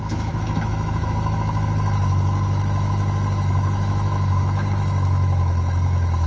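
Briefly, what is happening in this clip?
Diesel engines of a JCB backhoe loader and tractors running steadily while the backhoe digs and loads soil into a tractor trailer.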